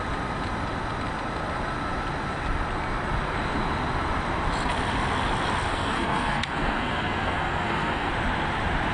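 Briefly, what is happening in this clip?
Distant sirens of a responding fire engine and ambulance wailing in slow rises and falls over steady road traffic noise.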